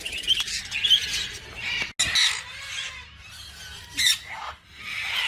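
A flock of budgerigars and cockatiels chirping and chattering. After a sudden break about one and a half seconds in, there are a few loud, harsh conure squawks, one near the end.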